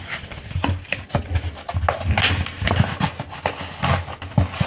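Kraft-paper cable package being handled and opened by hand: paper rustling and scraping with scattered sharp clicks and snaps, the loudest just before the end.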